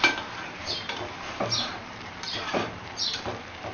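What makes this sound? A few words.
stirring pot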